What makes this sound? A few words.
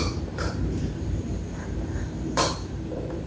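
knife cutting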